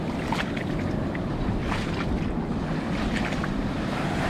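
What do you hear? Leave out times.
Small waves washing in over a shallow, sargassum-choked shore, with a steady rumble of wind on the microphone. Many small ticks and trickles of water sound through it at irregular moments.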